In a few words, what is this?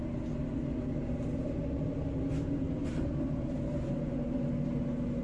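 machine hum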